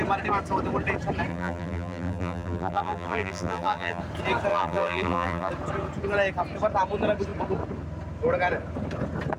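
Steady low engine drone and road noise inside the cabin of a moving bus, with voices talking over it throughout.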